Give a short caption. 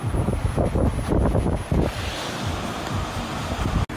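Oxygen concentrator running while its flow dial is turned down, with gusts of wind on the microphone.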